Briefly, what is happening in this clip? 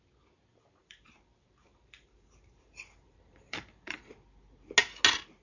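A person chewing crisp apple pieces.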